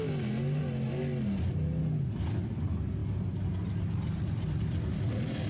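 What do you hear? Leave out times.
Lifted 1950s Ford pickup's engine revving hard as its big mud tyres churn through a mud pit and throw mud, the engine pitch rising and falling again and again.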